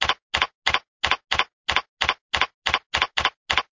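Computer keyboard typing in an even rhythm of about three keystrokes a second, each stroke a quick double click, stopping shortly before the end.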